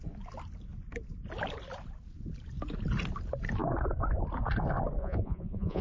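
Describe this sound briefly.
Water splashing and sloshing beside a boat's hull.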